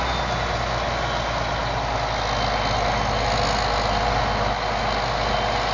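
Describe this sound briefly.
Case IH tractor engine running steadily at working speed while the grain cart's unloading auger runs, conveying shelled corn into a semi trailer: a continuous low engine drone under a dense mechanical din.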